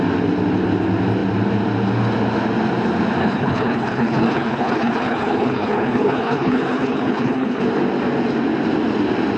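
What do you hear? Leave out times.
A field of dirt-track stock cars running together, many engines going at once.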